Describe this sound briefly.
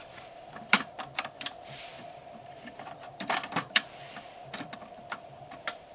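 Irregular clicks and light knocks of small objects being handled.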